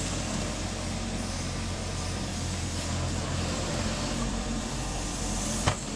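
Diesel engine of a mini excavator running steadily. A single sharp knock sounds about five and a half seconds in.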